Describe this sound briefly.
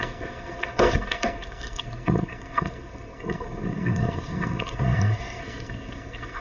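A person biting and chewing a mouthful of baked chicken close to the microphone.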